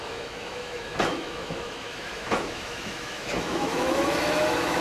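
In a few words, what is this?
electric train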